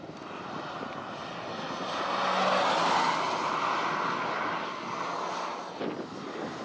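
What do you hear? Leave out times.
The 2014 Renault Clio RS 200's turbocharged 1.6-litre four-cylinder engine as the car drives past at speed.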